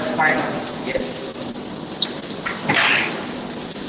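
Butterfish frying in butter and oil in a pan, a steady sizzle. About two and a half seconds in there is a louder, brief hiss as the hot fat is spooned over the fish (basting).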